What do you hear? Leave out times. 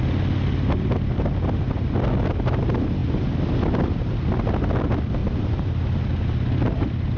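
Harley-Davidson Sportster's air-cooled V-twin engine running, starting loud and uneven as the bike sets off.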